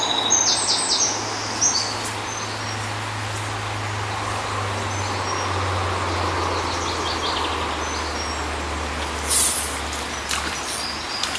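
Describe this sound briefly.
Outdoor stream ambience.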